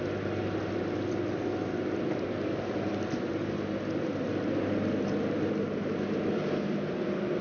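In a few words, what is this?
ship engine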